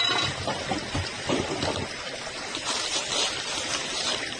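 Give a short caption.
Shallow forest stream trickling over rocks, faint and steady.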